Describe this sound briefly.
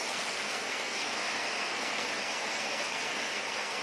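Batter-coated cauliflower pieces deep-frying in hot oil: a loud, steady sizzle that builds a little as more pieces are dropped in.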